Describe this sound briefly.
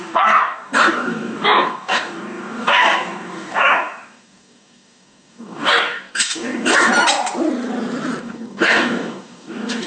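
Two dogs, a Rottweiler puppy and a Yorkshire terrier, growling and barking in play while tugging at a long plush toy. There is a run of short growls and sharper barks.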